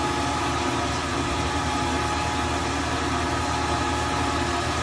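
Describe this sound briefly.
Tormach 770MX CNC mill running, its 3/8-inch end mill milling a flat on a metal engine crankcase at a slow feed.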